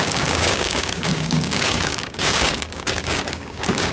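Thin plastic packaging bag crinkling and rustling in uneven bursts as it is handled and a backpack is pulled out of it.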